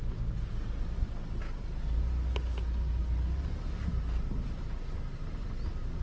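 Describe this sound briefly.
Mahindra Thar 4x4 off-roading.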